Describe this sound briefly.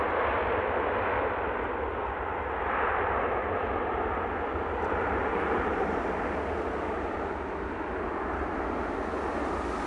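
Airbus A330-200 jet engines on the runway: the landing and rollout first.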